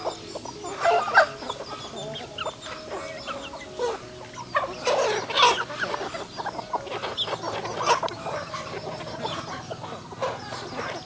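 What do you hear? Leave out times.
Chickens clucking and calling, many short calls overlapping, with a few louder calls and a steady low hum underneath.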